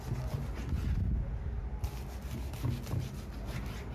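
Crispy skin of a deep-fried pork knuckle crunching and crackling as a knife saws back and forth through it, in two runs of rapid rasping strokes, with a dull knock about a second in.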